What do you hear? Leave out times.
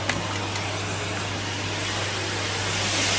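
Numatic Henry tub vacuum cleaner running steadily, its motor hum under the hiss of air through the hose.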